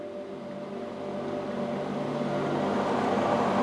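Allison 250 C18 turboshaft's bare six-stage axial compressor rotor, spun by hand with a speed handle while one half of its case is off. It makes an airy whir that grows steadily louder as the rotor picks up speed.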